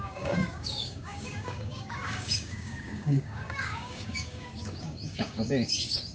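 Background voices of children and people, with a few short bird chirps.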